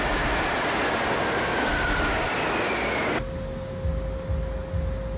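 Subway train running, a loud rush and rumble with a faint high squeal sliding slowly down in pitch. About three seconds in it cuts off abruptly to a quieter low rumble with a steady humming tone.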